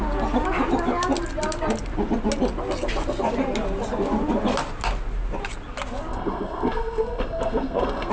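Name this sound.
rooster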